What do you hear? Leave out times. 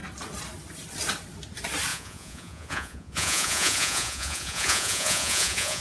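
Plastic packaging crinkling and rustling as items are handled and pulled out of a cardboard box.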